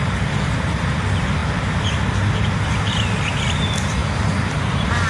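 Steady low outdoor background rumble with a few faint bird chirps over it, ending in a quick run of short chirps near the end.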